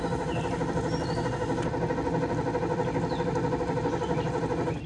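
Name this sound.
engine starter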